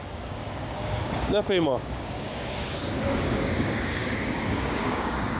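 Road traffic: a passing car's tyre and engine noise, building gradually over a couple of seconds and then holding steady.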